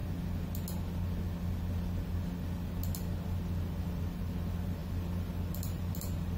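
Light computer-mouse clicks in quick pairs, heard three or four times over a steady low electrical hum.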